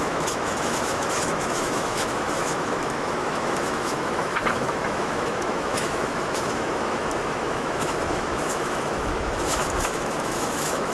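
Steady rushing of a river running beside the boulder, with scattered short clicks over it.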